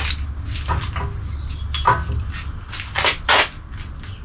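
Hand tools clinking and knocking against metal as suspension fixings are undone, with a sharper clank about two seconds in and a louder, longer clatter about three and a half seconds in, over a steady low hum.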